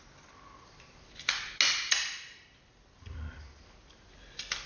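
The side cutter of a wire stripper snipping off excess ends of copper installation wire one at a time: three sharp snaps about a third of a second apart around one and a half seconds in, a dull knock near the middle, and two more snaps near the end.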